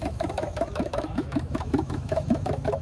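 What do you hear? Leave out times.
Spoon beating eggs and gravy in a steel tumbler for a kalaki omelet.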